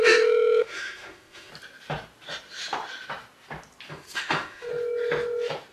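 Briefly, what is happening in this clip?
Telephone ringback tone from a smartphone on speakerphone: the call is ringing at the other end.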